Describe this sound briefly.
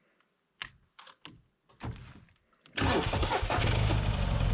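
A few short clicks.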